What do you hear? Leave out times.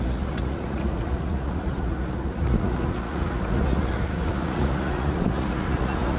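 Steady rumble of wind on the microphone.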